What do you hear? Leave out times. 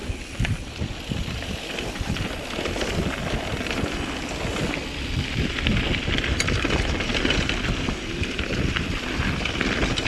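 Wind buffeting the microphone of a handlebar-mounted camera, with the rumble and rattle of a mountain bike rolling fast down a dirt trail and occasional sharp ticks from the bike.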